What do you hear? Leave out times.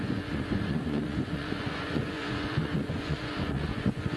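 Motorboat engine running steadily at speed while towing a water skier, with heavy wind noise buffeting the microphone.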